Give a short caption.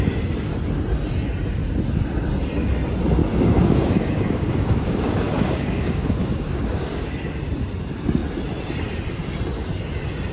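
Double-stack intermodal container train rolling past close by: a steady, loud rumble and clatter of steel wheels on the rails.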